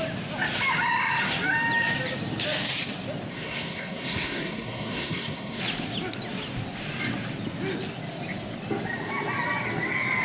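A rooster crowing faintly, once about half a second in and again in a longer call near the end.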